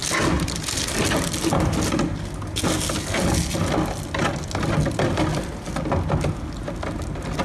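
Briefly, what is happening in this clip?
Clear plastic blister tray from a figure's packaging handled by hand: uneven crinkling and clicking of the plastic.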